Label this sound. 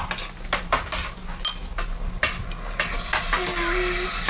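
bowl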